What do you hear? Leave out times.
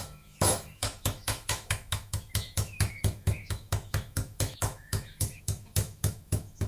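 A wooden meat tenderizer mallet pounds raw pork steaks against a plastic cutting board, tenderizing and flattening the meat.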